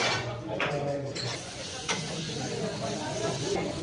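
Strawberries frying in a hot steel pan on a gas burner: a steady sizzle that grows louder and fuller about one and a half seconds in, with a couple of sharp clicks of utensil on pan.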